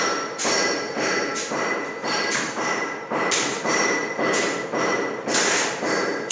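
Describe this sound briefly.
Short-handled hoe with a metal blade chopping into and turning a pile of dry sand and cement on a concrete floor.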